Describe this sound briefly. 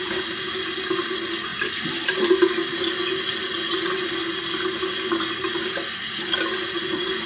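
Cold tap water running into a bathroom sink while leftover shaving lather is splashed and rinsed off the face by hand.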